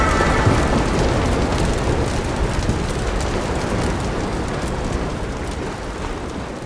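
Wood fire crackling in a BioLite Fire Pit, a steady hiss with many small pops, fading out slowly to silence near the end.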